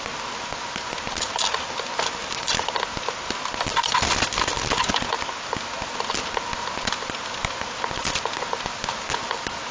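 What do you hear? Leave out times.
Plastic model-kit parts being snipped from their runners with side-cutting nippers and handled, making sharp irregular clicks and snaps, with a few short bursts of denser clicking.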